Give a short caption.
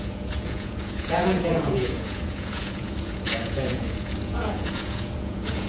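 Indistinct background voices over a steady low hum, with soft crinkling of parchment paper being pressed and folded by gloved hands.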